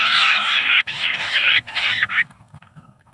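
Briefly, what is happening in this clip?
Recorded bush quail call played as a lure through a small loudspeaker: a dense, rapid chattering trill.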